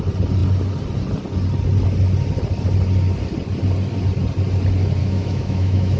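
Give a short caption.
Small ferry boat's engine running steadily under way, a low hum, with wind on the microphone and water rushing past the hull.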